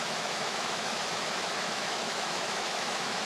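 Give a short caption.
Mountain stream tumbling over rocks in small waterfalls: a steady, even rush of falling and splashing water.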